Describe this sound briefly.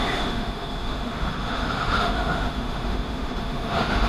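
Riding noise picked up by a camera on a moving two-wheeler along a highway: a constant low wind rumble on the microphone under steady road hum, with three swells of louder rushing noise.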